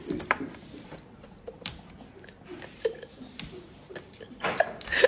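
A woman laughing quietly to herself: soft breathy giggles with mouth clicks, and a louder laughing breath about four and a half seconds in.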